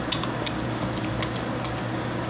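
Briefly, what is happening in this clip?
A pug chewing and licking at a banana held in a hand.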